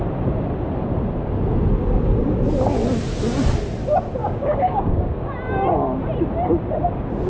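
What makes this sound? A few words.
waterfall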